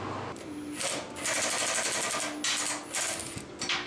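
Cordless impact wrench hammering in several short bursts, working a rusted, stuck bolt loose from a cast-iron exhaust manifold.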